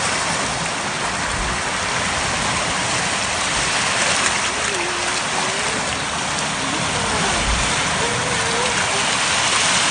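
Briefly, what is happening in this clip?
Sea waves washing over a rocky shoreline, a steady rushing.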